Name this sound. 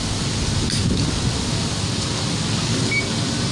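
SCBA gear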